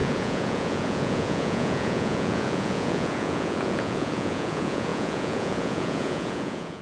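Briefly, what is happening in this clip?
Sea surf breaking on a sandy beach.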